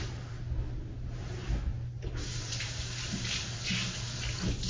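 A sharp knock at the very start, then a kitchen sink tap running water into the sink for about two and a half seconds, starting about two seconds in.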